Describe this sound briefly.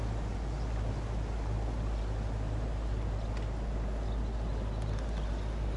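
Pontoon boat's motor running steadily under way, a constant low drone over a rush of water and wind.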